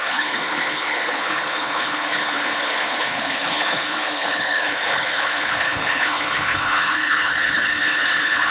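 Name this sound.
chainsaw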